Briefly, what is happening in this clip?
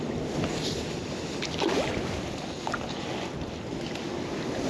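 Wind buffeting the microphone over river water lapping, as a magnet-fishing rope is hauled back in by hand after the throw.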